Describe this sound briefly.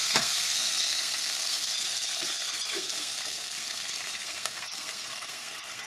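Egg sizzling as it fries in a hot pan, a steady hiss that slowly eases off.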